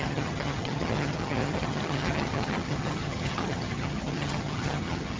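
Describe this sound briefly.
Steady rain falling, with many separate drops tapping on hard surfaces, over a low steady rumble.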